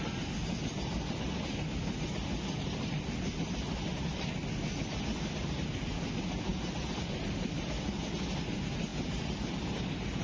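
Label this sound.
freight train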